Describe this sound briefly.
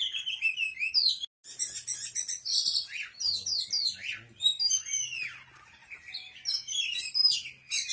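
Songbird singing a rapid, varied run of chirps, whistles and trills, high-pitched and nearly continuous.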